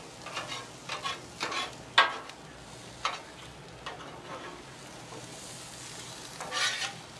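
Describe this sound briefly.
Corn kernels and garlic sizzling steadily on a Blackstone steel flat-top griddle, with a metal spatula scraping and clacking against the griddle in bursts as the corn is mixed and pushed around. In the pauses between bursts only the sizzling is left.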